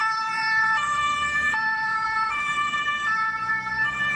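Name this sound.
siren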